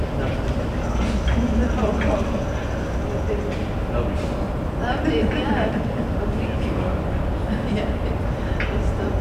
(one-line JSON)
{"title": "berlin, lausitzer str.", "date": "2011-11-06 22:44:00", "description": "backyard, sunday night, some people waiting in front of cinema. end of an unsuccessful night trip to find a place with almost no foreground sounds, but mostly city hum. recorded at expressively high levels.", "latitude": "52.50", "longitude": "13.43", "altitude": "41", "timezone": "Europe/Berlin"}